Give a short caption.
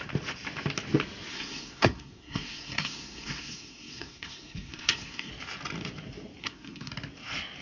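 A sheet of white paper being folded and creased by hand on a wooden table: irregular rustling and crinkling, with scattered sharp taps and clicks as the folds are pressed down.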